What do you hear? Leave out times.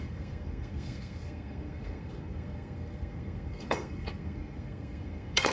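Knife and fish knocking on a plastic cutting board as a whole salmon is broken down: three sharp knocks.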